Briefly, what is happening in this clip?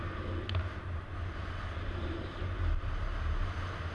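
Snowmobile engine running under throttle through snow, its pitch rising and falling with engine speed.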